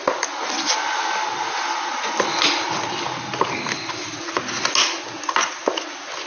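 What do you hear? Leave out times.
Parts of an old electric fan being handled and fitted together: scattered sharp clicks and knocks of plastic and metal.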